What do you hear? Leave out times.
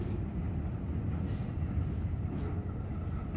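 Freight train cars rolling away on the rails: a steady rumble of wheels with brief high wheel squeals and a few clanks, slowly fading as the train recedes.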